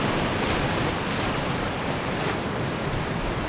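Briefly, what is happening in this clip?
Ocean surf breaking and washing over rocks, a steady even rush of water noise, with wind rumbling on the microphone.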